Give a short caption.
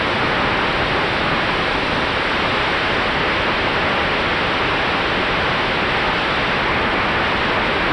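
Steady loud rush of wind and propeller noise on the onboard camera microphone of an RC model Maule airplane in flight, with a faint steady tone from the motor underneath.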